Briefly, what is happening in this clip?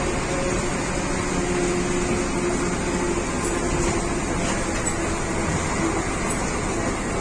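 Karosa ŠL 11 bus's diesel engine running under way, heard from inside the passenger cabin as a steady drone with a held whine that wavers slightly in pitch.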